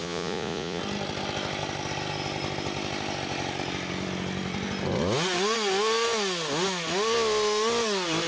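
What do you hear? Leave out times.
Husqvarna 560XP two-stroke chainsaw limbing a felled conifer, its engine revving up and down in quick bursts as each branch is cut.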